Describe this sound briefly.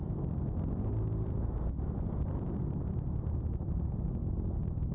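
Dirt bike engine running hard on an off-road track, its pitch rising and falling as the throttle is opened and closed through the turns. Loud throughout, close to the engine.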